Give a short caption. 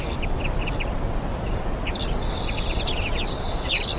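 Small songbirds calling and singing: scattered short high chirps.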